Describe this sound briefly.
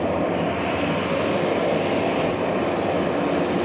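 Canadair amphibious water bombers' turboprop engines running under power as the planes skim low over the bay scooping water.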